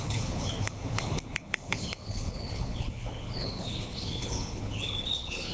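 Small birds chirping, with short high calls and quick pitch glides scattered throughout, over a steady low rumble. A quick run of sharp clicks comes about a second in.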